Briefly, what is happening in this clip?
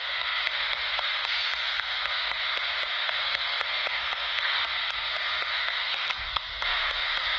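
Spirit box radio scanning through stations.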